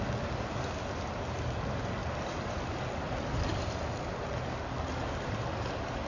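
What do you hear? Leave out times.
Steady waterside ambience: a low, even rumble with a wash of wind and small waves, with no distinct events.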